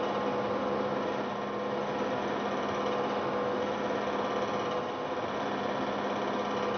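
Steady mechanical hum with a few constant tones, unchanging throughout, like a fan or similar small machine running; no distinct tool strikes stand out.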